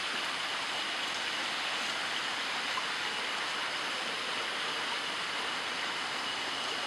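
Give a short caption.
Steady rushing of flowing water, even and unbroken, with a thin steady high tone running above it.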